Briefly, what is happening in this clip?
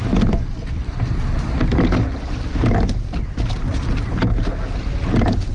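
A rowing shell under way with a crew rowing.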